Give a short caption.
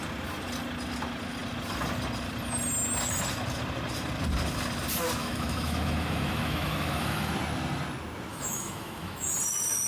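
Mack LR garbage truck with a Heil Multipack body running.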